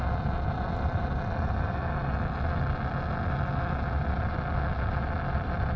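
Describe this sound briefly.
Ford 6.7L Power Stroke V8 turbo-diesel idling with a steady low rumble while the truck's factory radio is tried.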